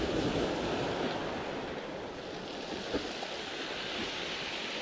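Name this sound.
sea waves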